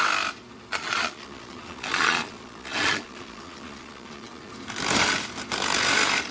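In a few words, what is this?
drill press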